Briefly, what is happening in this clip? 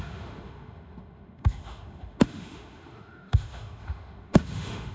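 Aerial firework shells bursting overhead: about ten sharp bangs at irregular intervals, each trailing off in an echo.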